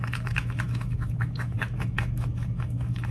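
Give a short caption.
Wooden craft stick stirring and scraping around a small plastic cup of resin and peach mica colouring.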